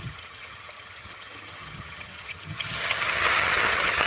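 Audience applauding in a lecture hall: sparse clapping that swells into full applause about three seconds in.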